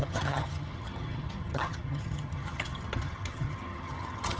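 Small cardboard retail box of a laptop power adapter being handled and turned over: light rustling with a few sharp clicks, the loudest about half a second and nearly two seconds in, over a steady low hum.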